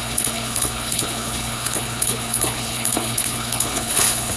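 Computer mouse and keyboard clicks, a string of short irregular clicks as polygons are selected in a 3D modelling program, over a steady low electrical hum.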